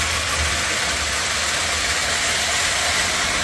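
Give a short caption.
Lionel O-27 model steam locomotive pulling its train around three-rail track, with the wheels and motor running on the rails.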